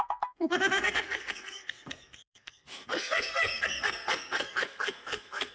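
Laughter: a long run of rapid, high-pitched laughing, opening with a quick run of clicks in the first moment.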